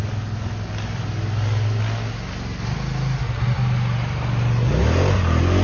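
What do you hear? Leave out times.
ATV engine running steadily as the quad wades through muddy water.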